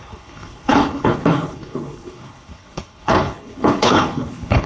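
A handful of separate knocks and thuds, about six, in two clusters: three about a second in and three more after about three seconds.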